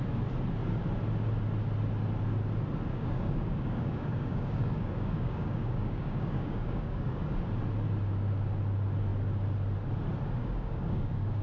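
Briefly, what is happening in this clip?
Kia Stinger GT's 3.3 T-GDI twin-turbo V6 with the optional Bastuck exhaust, heard from inside the cabin while cruising steadily at about 115 km/h. A low exhaust drone comes and goes over steady tyre and wind noise.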